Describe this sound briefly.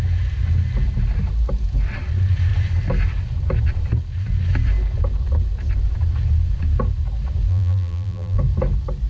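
Steady low rumble aboard a small outboard-powered boat on the water.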